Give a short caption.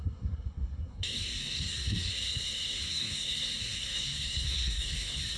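Wind buffeting the microphone in low, uneven gusts.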